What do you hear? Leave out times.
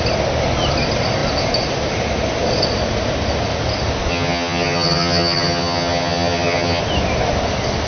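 Outdoor riverside ambience.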